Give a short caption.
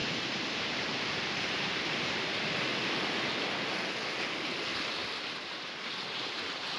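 Sea surf breaking and washing over shoreline rocks.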